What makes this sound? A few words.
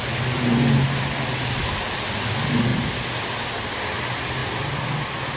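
boat engine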